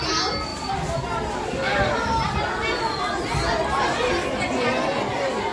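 A group of children talking and calling out at once, many voices overlapping.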